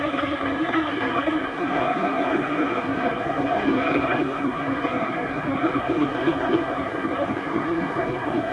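Sound-fitted OO-gauge Class 37 model playing its recorded English Electric V12 diesel engine sound through a small EM1 speaker with a bass-reflex enclosure, driven by a Loksound Select decoder. The engine runs steadily as the loco creeps forward and comes to a stand. A thin high squeal sounds over the middle and fades away.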